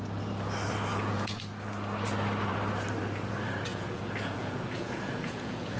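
Steady low hum of workshop background noise, with handling rustle and a couple of light clicks about one and a half seconds in.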